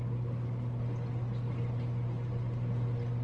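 Steady low electrical hum with fainter higher overtones, from a running appliance or its fan, under faint room noise with a few light ticks.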